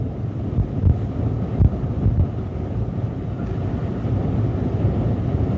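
Storm-driven lake waves crashing over a seawall while wind gusts, heard from inside a parked car. It is a steady rushing noise with a couple of low thumps about a half and one and a half seconds in.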